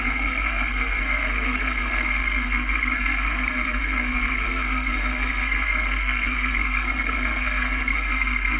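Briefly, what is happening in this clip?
Honda Hornet's inline-four engine idling steadily, with the motorcycle at a standstill.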